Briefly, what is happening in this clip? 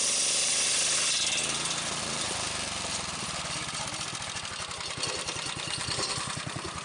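Homemade portable sawmill with a Honda GX270 petrol engine driving a carbide-tipped circular blade, running under load as the blade rips a board from a log with a steady hiss of cutting.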